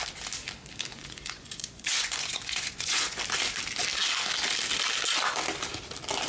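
Foil wrapper of a trading card pack being crinkled and torn open by hand, in several bursts of crackling.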